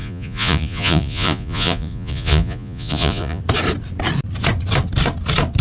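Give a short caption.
Chef's knife chopping vegetables on a plastic cutting board.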